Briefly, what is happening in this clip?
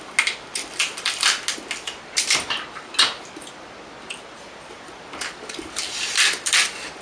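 Snow crab leg shells being cracked and snapped apart by hand: clusters of sharp, irregular crackles and clicks.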